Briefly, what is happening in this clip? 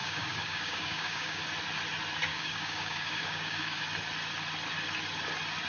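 Slices of elephant yam deep-frying in a saucepan of oil: a steady bubbling sizzle with a couple of sharp pops, over a low steady hum.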